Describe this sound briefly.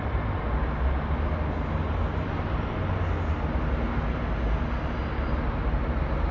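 Dense road traffic: trucks, buses and cars in slow-moving, congested traffic, a steady low noise of engines and tyres.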